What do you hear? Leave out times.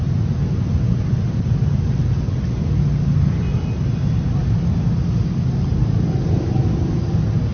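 A steady low rumble of outdoor background noise.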